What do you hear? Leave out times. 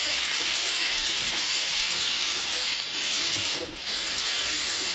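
Bambu Lab A1 3D printer running with its audio sped up tenfold, so the fans and stepper motors blur into a steady hiss.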